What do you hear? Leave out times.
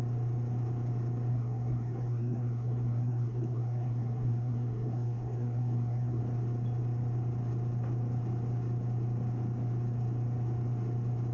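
Small benchtop metal lathe running steadily while it turns a lead casting.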